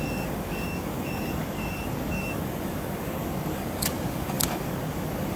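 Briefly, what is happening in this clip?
Steady workshop machinery noise.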